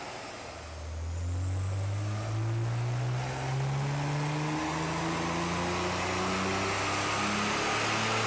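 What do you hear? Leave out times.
Nissan 300ZX's twin-turbo VG30DETT V6 pulling at full throttle on a rolling-road dyno.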